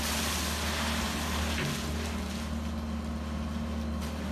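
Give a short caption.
John Deere 120 excavator's diesel engine running under load as its bucket is worked.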